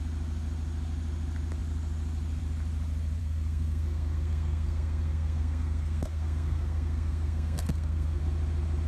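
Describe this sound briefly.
Audi A6 Allroad BiTDI's 3.0-litre V6 twin-turbo diesel idling steadily at the tailpipes.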